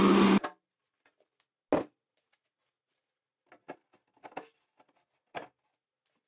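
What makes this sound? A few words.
sanding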